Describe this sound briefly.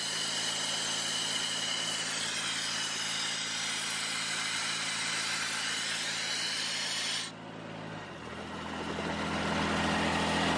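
Kubota D1105 three-cylinder diesel engine of a Sullair S38 portable air compressor running steadily.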